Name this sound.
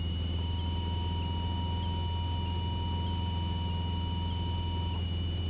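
stall warning horn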